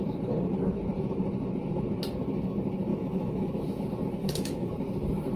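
Berni Panama-copy ceiling fan running steadily with a constant rattling rumble from its noisy bearings, while the motor itself is near silent. A couple of sharp clicks come about two and four and a half seconds in.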